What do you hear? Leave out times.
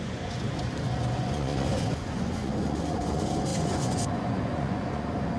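Trams running on street track: wheel-on-rail rumble and clatter with a thin steady whine. Several abrupt changes break it up, as separate short passes follow one another.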